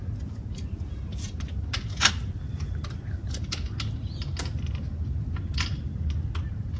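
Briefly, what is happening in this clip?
Scattered faint clicks and knocks over a low steady hum.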